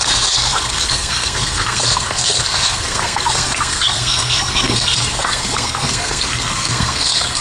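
Wild turkeys feeding: faint, scattered ticks and rustles of pecking at seed and of feet stepping and scratching in dry forest litter.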